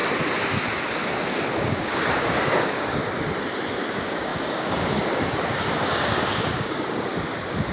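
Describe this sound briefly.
Wind buffeting a phone's microphone over shallow sea water lapping at the shoreline: a steady rushing noise that swells a couple of times.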